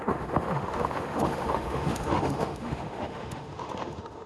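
Fat tyres of an e-bike crunching over gravel and dirt as it rides close past, an irregular run of crunches and clicks that thins out toward the end.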